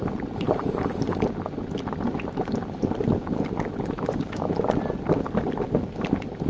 Boiling Soup
A delicious red Thai noodle soup with veggies and tofu
soup, bubbles, cooking, kitchen, hot, boiling, pot